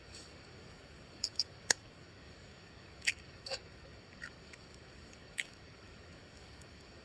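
Campfire coals crackling: scattered sharp pops, about seven, the loudest a little over one and a half seconds in, over a steady low hiss.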